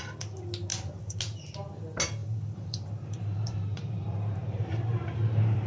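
Whole spices crackling and popping in hot oil in a steel pan during a tempering, with a metal ladle clicking against the pan. One sharp click comes about two seconds in. A steady low hum runs underneath.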